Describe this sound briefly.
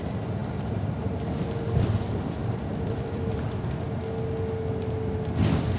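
Inside a moving bus.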